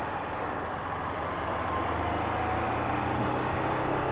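Steady engine hum and road noise of a vehicle being driven along a road.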